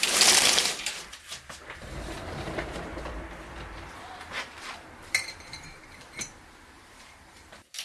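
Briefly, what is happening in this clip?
Household handling sounds while tidying a room.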